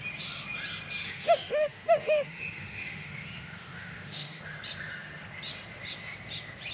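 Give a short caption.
Small birds chirping throughout.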